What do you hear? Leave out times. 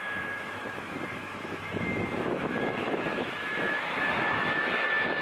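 Airbus A319 jet engines on landing approach, passing low overhead.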